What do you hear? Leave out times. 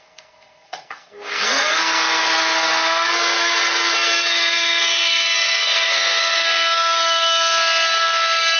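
Router in a router table switched on.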